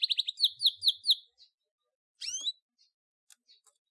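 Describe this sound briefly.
Domestic canary singing loudly in long, excited phrases of rapid, tightly packed rolling trills, with short pauses between phrases.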